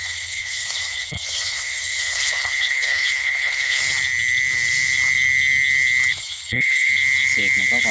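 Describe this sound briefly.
Night chorus of frogs and insects in a rice field, with a steady high-pitched insect chirring.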